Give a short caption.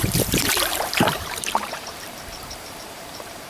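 Canoe paddle strokes in calm lake water.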